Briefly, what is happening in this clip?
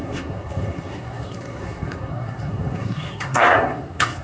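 A pan knocked and scraped about on dirt ground by an American bulldog nosing and pushing it: sharp, irregular clunks, about eight in all.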